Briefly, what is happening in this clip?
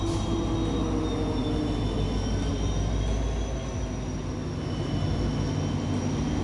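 Indian Railways diesel locomotive pulling a passenger train in along the platform: a steady low engine drone over the rumble of the coaches rolling past, with a thin high squeal above.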